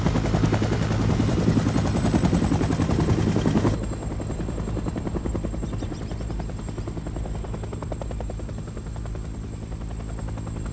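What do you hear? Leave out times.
Helicopter engine and rotor drone: a steady low drone with a thin high whine.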